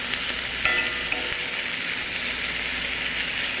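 Bacon sizzling steadily in a cast-iron skillet, with a spatula scraping and stirring it around the pan, most noticeably about a second in.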